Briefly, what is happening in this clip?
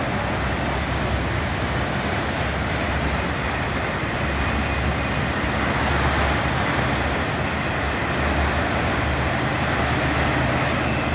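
Freight cars of a long BNSF manifest train rolling past: a steady rumble of steel wheels on rail, with a low hum beneath it.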